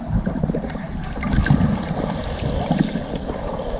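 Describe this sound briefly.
Muffled underwater noise picked up by a camera in a waterproof housing as a diver swims over the reef: irregular low surges of water rushing around the housing, with a few sharp knocks.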